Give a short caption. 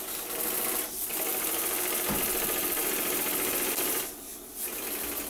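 A 5cc two-cylinder double-acting oscillating (wobbler) steam engine running steadily at speed, a fast, even mechanical clatter.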